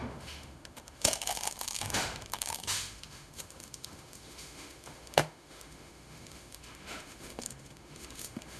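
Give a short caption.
LocknLock glass food container and its plastic lid being handled: scraping and rubbing as the lid is fitted.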